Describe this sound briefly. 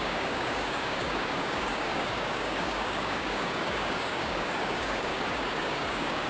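Steady, loud rushing roar of a tall waterfall in full spate, its water flowing very hard.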